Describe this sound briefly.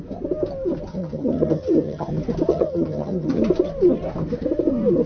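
Domestic pigeons cooing.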